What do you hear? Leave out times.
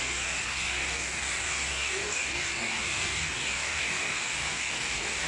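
Heavy rain falling steadily on paving and foliage, an even hiss.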